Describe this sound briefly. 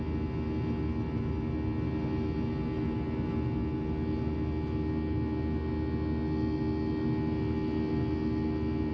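Boeing 737-900ER's CFM56-7B turbofan engines at climb thrust just after takeoff, heard inside the cabin: a steady drone with several steady tones held over it, unchanging throughout.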